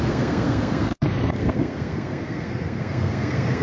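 Rushing water of a flash-flooded mountain river in muddy spate, with wind buffeting the microphone. The sound drops out for an instant about a second in and then goes on a little duller.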